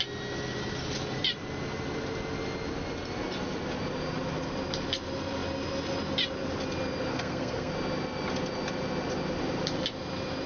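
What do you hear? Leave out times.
Tour bus engine running under way, heard from inside the cabin.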